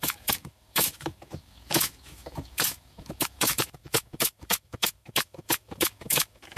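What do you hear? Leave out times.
Pneumatic brad nailer, fed by an air hose, firing nails into a plywood panel.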